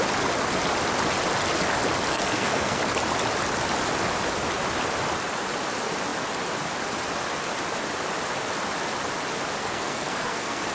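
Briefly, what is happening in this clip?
Small mountain creek rushing steadily over rocks in shallow riffles, heard close up.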